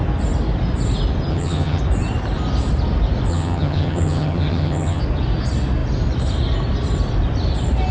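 Songbirds calling in the woods: a high chirp repeating about twice a second with other short falling calls, over a steady low rumble.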